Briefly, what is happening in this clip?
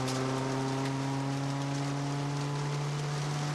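Honda CRX's B20 VTEC four-cylinder engine heard from inside the cabin at light throttle.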